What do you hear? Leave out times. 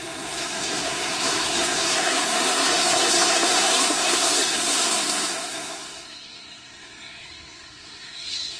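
Train hauled by the BR Standard Class 7 steam locomotive 70000 Britannia running past.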